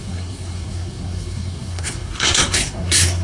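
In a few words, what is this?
ratchet wrench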